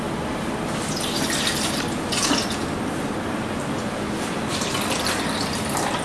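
Liquid poured from a glass cup, splashing and trickling in a few short, uneven pours.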